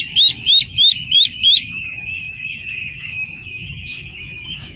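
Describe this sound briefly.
A flock of ducklings peeping all the while.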